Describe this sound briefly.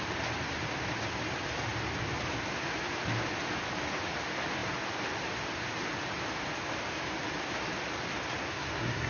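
Heavy rain falling, a steady even hiss.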